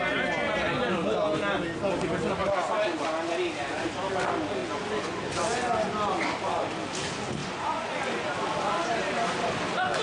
typical city market, wonder of the senses...march 2009
SIC, Italia